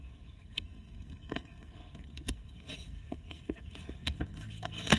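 Light scattered clicks and taps of a plastic headlight bezel insert being handled and pressed around a Jeep's headlight, with a louder quick clatter of knocks near the end.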